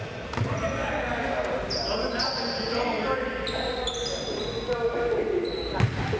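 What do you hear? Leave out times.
Basketball game on a hardwood gym court: the ball bouncing in scattered thumps, sneakers squeaking in short high chirps, and indistinct shouts from players and onlookers.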